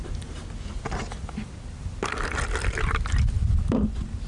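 A drink poured from a bottle into a plastic cup, a splashing trickle lasting under two seconds from about two seconds in, with a few light clicks of cups and bottles being handled.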